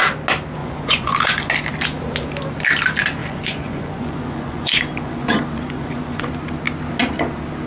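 Eggs being cracked open over a glass bowl: a series of sharp taps of shell striking a hard edge, with crackles as the shells break and are pulled apart.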